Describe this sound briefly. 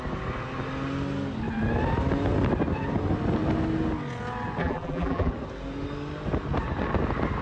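Lexus IS300's straight-six engine revving up and down repeatedly while the car drifts, with the tyres sliding, heard from inside the cabin.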